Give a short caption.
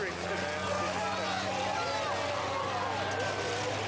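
Spectators in the grandstand chattering and calling out, many voices overlapping, over the steady low drone of the cars' engines running on the dirt track.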